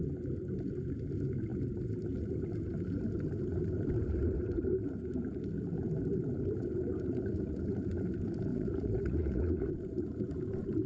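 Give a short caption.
Steady, muffled low rumble of water heard underwater, with air bubbling from the sea-walk diving helmets.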